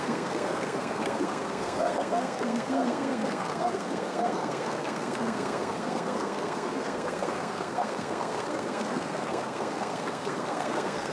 Griffith Park, Dublin, Co. Dublin, Ireland - Murmuring River Tolka
Bealtaine workshops with older people exploring the soundscape and landscape of the River Tolka as it flows through Griffith Park in Drumcondra, Dublin. Recordings were made through a series of walks along the river. The group reflected on these sounds through drawing and painting workshops in Drumcondra library beside the park
13 May 2015